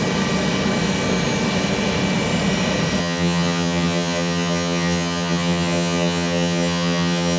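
Steady mechanical drone of a motor or fan running, an even whirring hum with several fixed tones in it. A faint tick comes about four and a half seconds in.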